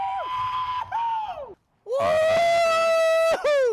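A man's voice yelling in long, high-pitched held notes with no words: two wails in the first second and a half, a short silence, then one loud, long held yell that glides down at the end.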